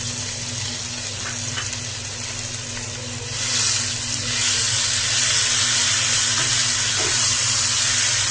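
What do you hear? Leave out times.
Poha and moong dal mixture sizzling in hot oil in a nonstick frying pan as it is stirred and broken up with a spatula, with light taps of the spatula now and then.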